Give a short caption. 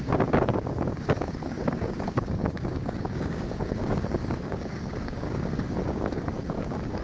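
Wind rushing over a phone's microphone on a moving skier, mixed with the hiss and scrape of skis on packed snow.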